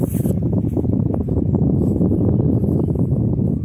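Wind buffeting the microphone: a steady, loud, low rumble.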